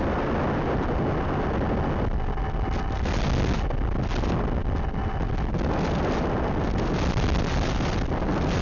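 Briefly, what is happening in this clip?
Loud, distorted wind rush on an RC FPV plane's onboard microphone, with its electric motor and propeller droning underneath.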